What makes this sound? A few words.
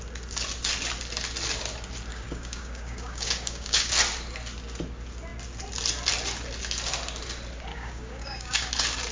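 card pack wrapper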